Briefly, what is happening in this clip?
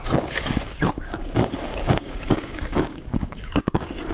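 Shaved ice being bitten and chewed: a rapid, irregular run of crisp crunches.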